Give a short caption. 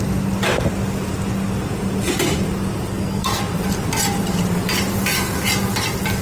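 Steel spatula clinking and scraping on a flat iron griddle, with single strikes.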